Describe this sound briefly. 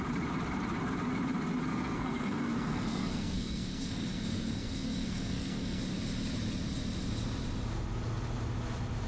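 John Deere combine running while harvesting soybeans: a steady, loud engine and threshing-machinery noise.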